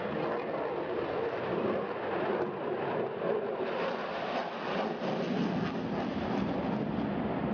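A display aircraft's engine noise, a loud, steady rushing that deepens a little over halfway through as the aircraft passes.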